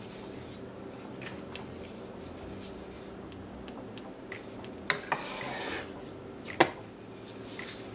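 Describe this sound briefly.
Kitchen handling sounds from dishes and utensils.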